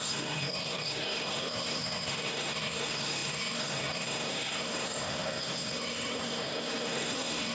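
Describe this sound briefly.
CNC woodworking router's spindle cutting timber, a high whine over the steady hum of the machine and its dust extraction.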